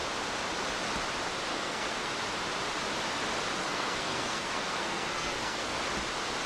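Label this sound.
rain on roof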